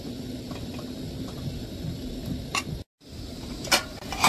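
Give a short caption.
A metal spatula stirring and scraping a frying tomato masala in an aluminium kadai, with irregular clinks of metal on the pan over a steady sizzle.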